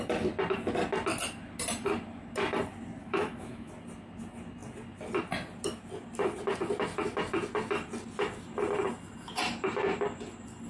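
A metal knife cuts through frozen almond kulfi in a glass baking dish, clicking and scraping against the glass in quick runs of strokes, with a quieter pause about halfway through.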